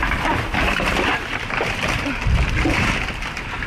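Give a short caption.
Rummaging through dumpster trash: a steady crinkle and rustle of packaging, with many small clicks and knocks as boxes are handled.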